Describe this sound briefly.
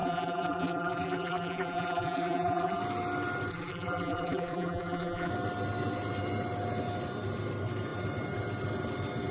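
Veneer saw and milling machine running: a steady motor whine with one constant tone over broad machine noise.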